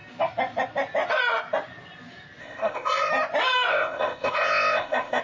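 Aseel rooster crowing twice: a first crow about half a second in, and a second, longer crow from about halfway through to the end.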